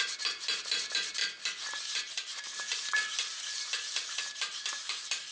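Light, irregular metal tapping and clicking from several engraving benches worked by hand, a few small strikes a second.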